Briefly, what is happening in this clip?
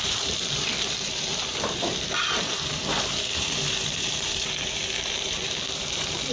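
Beef rump steaks and sliced peppers and onions sizzling in oil on a wide disc pan (talandara), a steady hiss, with a few sharp clicks of metal tongs against the pan.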